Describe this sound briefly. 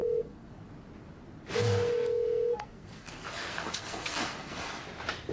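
Telephone line tone.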